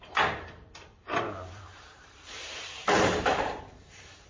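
Metal clanks from a socket wrench being fitted to a rusted, seized bumper carriage bolt, with the loudest, sharpest clank about three seconds in. The socket is too small for the bolt head.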